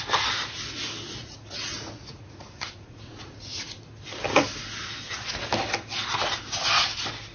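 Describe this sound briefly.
Paper pages of a large colouring book being turned and smoothed by hand: faint rustling in two spells.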